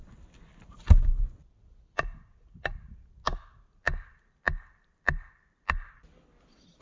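A heavy thud about a second in. It is followed by seven steady blows of a hand tool, a little under two a second, on the top of an upright wooden post as it is pounded into the dirt.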